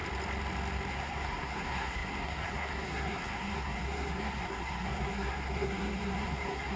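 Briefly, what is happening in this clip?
Cessna 172's piston engine and propeller running at low taxiing power, heard from outside the cabin under the wing.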